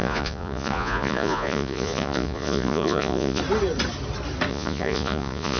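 Large fish-cutting knife chopping yellowfin tuna into chunks on a wooden chopping block: a dozen or so sharp, irregular knocks, with people talking in the background.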